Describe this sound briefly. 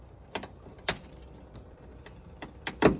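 Plastic push-pin trim clips being pried out of a car's trunk lid liner with panel clip pliers.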